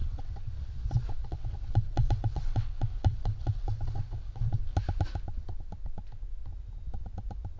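Handling noise from a hand-held camera being carried around: a low rumble with rapid, irregular knocks and taps.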